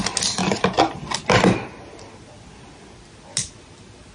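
Hard plastic clicking and clacking from a Bakugan Evolutions Sharktar toy being handled, as its stiff wing is pushed to snap it shut. There is a quick cluster of clicks and knocks over the first two seconds, then one more click a couple of seconds later.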